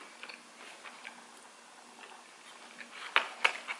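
Close-up chewing of a fried potato wedge, with faint wet mouth clicks and a few louder sharp clicks near the end.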